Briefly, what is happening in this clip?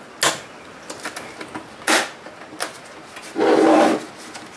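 Lenovo T500 LCD panel and its metal frame being handled: irregular clicks, taps and knocks of plastic and metal parts.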